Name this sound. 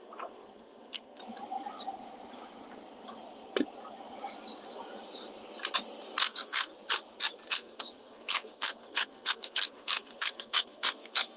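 spice grinder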